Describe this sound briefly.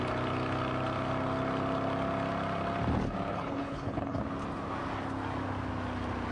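Lamborghini Urus twin-turbo V8 pulling hard on track.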